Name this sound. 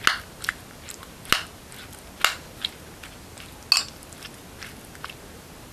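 spoon on bowl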